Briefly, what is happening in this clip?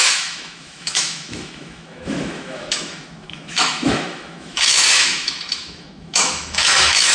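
Power drill fitted with a 7/16 socket, run in short bursts to tighten bolts through an L bracket into the partition frame.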